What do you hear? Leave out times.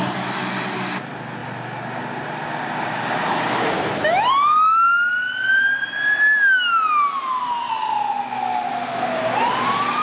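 Emergency-vehicle sirens wailing past, cut together from several responses.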